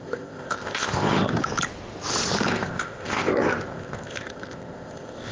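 A camel chewing on a paintbrush held in its mouth: a run of crunching, gnawing bites, loudest from about one to three and a half seconds in, then dying away.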